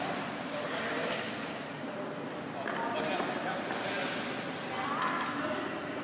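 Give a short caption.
Indistinct voices in an ice rink, with a few sharp knocks.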